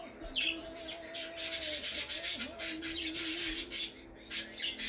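Glitter being shaken out of a small plastic tube onto a plate of foam beads: a rapid, hissy rattle that starts about a second in and stops about four and a half seconds in.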